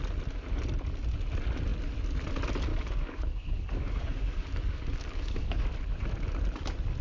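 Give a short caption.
Wind rumbling on the microphone and mountain bike tyres rolling over loose, dusty dirt at speed, with scattered sharp clicks and rattles from the bike over bumps.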